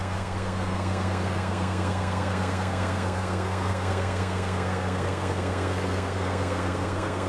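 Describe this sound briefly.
Heavy diesel engine of earthmoving equipment running steadily, with a deep, even drone.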